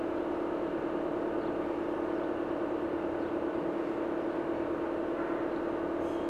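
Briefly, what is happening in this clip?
A steady low hum that holds one pitch without let-up.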